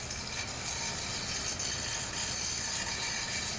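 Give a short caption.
Hopper dredger's engines and pumps running steadily under a rushing of water.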